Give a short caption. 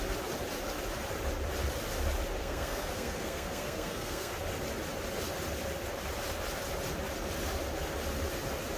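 Fishing boat's engine running steadily underway, a constant drone with water rushing past the hull. Wind buffets the microphone now and then.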